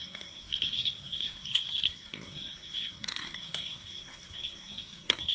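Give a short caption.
Dusk chorus of frogs and insects: rapid high-pitched chirps repeating without a break over a steady high hum. A twig campfire crackles and pops now and then.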